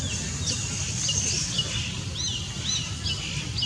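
A bird calling in a quick series of short, high chirps, about three a second, over a steady low rumble.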